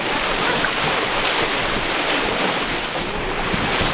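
Wind buffeting the microphone over the rush of sea water along a moving boat, a loud, steady noise.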